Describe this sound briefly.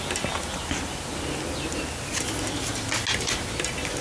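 Tarot cards being moved through a hand-held deck: a few short paper swishes and flicks at uneven intervals as cards are slid off the front and tucked behind.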